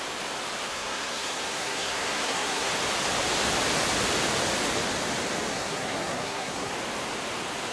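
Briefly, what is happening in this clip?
Sea waves washing in.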